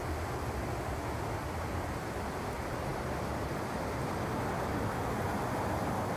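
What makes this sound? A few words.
river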